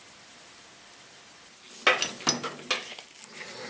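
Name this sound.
tool handling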